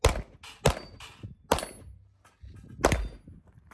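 Four rifle shots: three in quick succession in the first two seconds, then one more about three seconds in. Lighter metallic clangs of steel targets being hit come between them.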